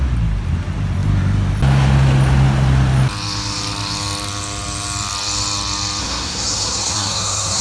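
Road vehicle engines passing for about three seconds. Then an abrupt switch to a steady hum of many even tones with a high hiss above it.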